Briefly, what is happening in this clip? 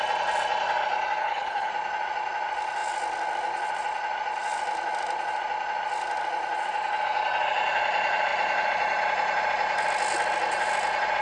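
Tamiya MFC-01 sound unit in a 1/14-scale Scania R620 model truck playing a simulated diesel truck engine through its small speaker.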